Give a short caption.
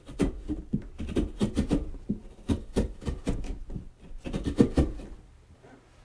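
A knife cutting and scraping into a pumpkin.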